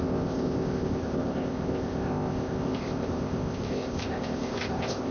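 Steady hum and rumble inside the passenger car of an X10 electric commuter train, with faint clicks here and there.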